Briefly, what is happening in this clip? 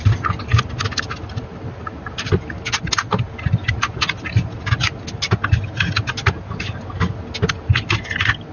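Irregular clicks, knocks and light scrapes of a metal power-supply case and circuit board being handled and taken apart with a screwdriver.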